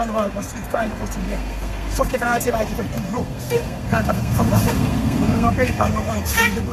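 A man speaking, with a short vehicle horn toot just after the start.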